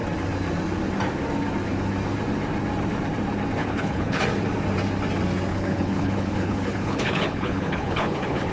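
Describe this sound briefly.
Heavy diesel engine running steadily at idle.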